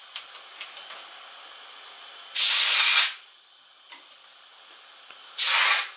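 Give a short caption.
Model diagonal paddle-steamer engine hissing.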